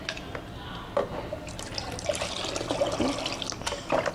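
Turmeric water sloshing and splashing in a plastic bucket as a hand stirs it with a metal cup, with a few sharp knocks.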